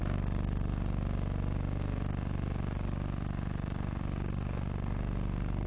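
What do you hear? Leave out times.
Aircraft engines droning steadily.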